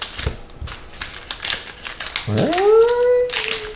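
Foil trading-card pack crackling as hands peel it open. About two and a half seconds in, a single pitched call rises steeply and then holds for about a second.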